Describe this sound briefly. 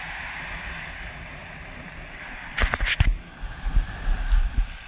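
Small waves breaking and washing over a pebble shore, a steady hiss of surf.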